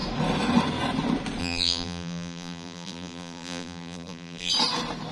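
A steel gate wheel and its bracket handled against a square steel tube: metal rubbing and scraping, with short high squeaks about one and a half seconds in and again about four and a half seconds in.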